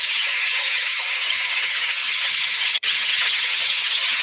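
Beef short ribs searing in hot oil in a cast-iron Dutch oven: a steady sizzle, with a momentary dropout about three seconds in.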